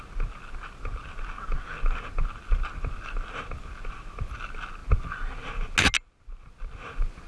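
Footsteps crunching over dry grass and scrub, heard from a camera worn by the walker, with a brief loud crackle about two-thirds of the way through.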